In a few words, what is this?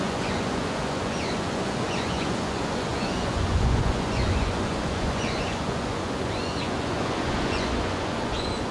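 wind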